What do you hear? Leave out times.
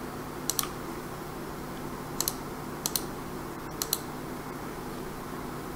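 About eight faint, sharp clicks of a computer mouse, several in quick pairs, over a low steady hum.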